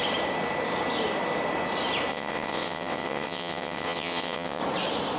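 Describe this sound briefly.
Birds chirping, many short falling chirps and a couple of rapid trills, over a steady background hiss.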